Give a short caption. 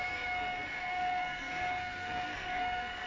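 CNC router's stepper-motor axis drives giving a steady multi-tone whine as the machine travels to its home reference position.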